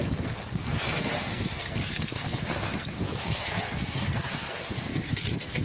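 Wind gusting across the microphone over open sea, with waves washing against a small outrigger boat's hull.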